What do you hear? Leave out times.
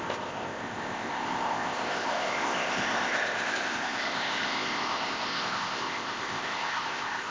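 A motor vehicle's engine running steadily, with a hum of several even tones.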